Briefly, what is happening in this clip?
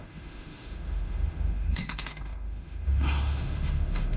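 Front brake pads being pulled out of a Chevrolet Beat's caliper bracket: a few sharp metallic clinks.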